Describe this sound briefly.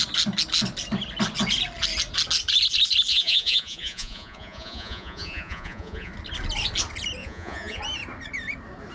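A flock of budgerigars chattering and chirping continuously.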